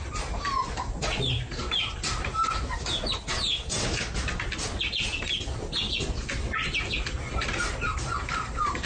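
Young chickens giving a steady run of faint, short peeping calls while pecking at the plastic feed and water trays, with scattered faint clicks of beaks on the trays.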